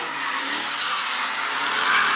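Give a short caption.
Drift car running hard, its engine revving up and down with tyres skidding.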